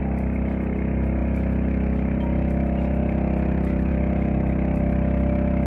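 Engine of a motorized outrigger boat (bangka) running steadily under way, loud and even, with a rushing of wind and water over it.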